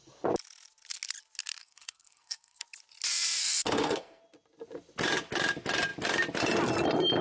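Impact wrench driving the screw of an OTC C-frame ball joint press in short bursts of rapid hammering with a motor whine, pressing a new ball joint into a steering knuckle. Sharp metal clicks come first, as the press pieces are fitted.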